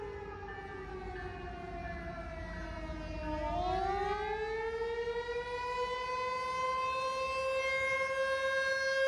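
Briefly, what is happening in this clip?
ASC T-128 rotating outdoor warning siren sounding a wail, the attack signal.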